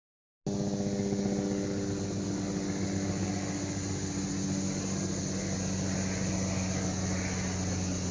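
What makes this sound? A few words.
insects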